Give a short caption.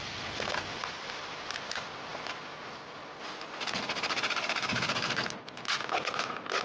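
A thin metal blade cutting through a plastic PET bottle.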